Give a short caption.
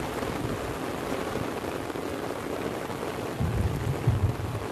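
Heavy rain pouring steadily, drumming on an umbrella held overhead and hissing on the paved road and the vegetation around.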